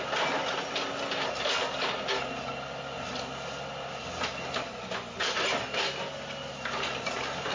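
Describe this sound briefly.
Hitachi EX120 hydraulic excavator's diesel engine running steadily, with a wavering high whine and repeated metal clanks and knocks from the bucket, linkage and tracks as it works mud.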